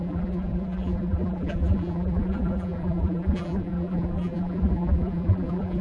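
Steady low rumble and hum of a moving car heard from inside the cabin, with a few faint clicks about one and a half and three and a half seconds in.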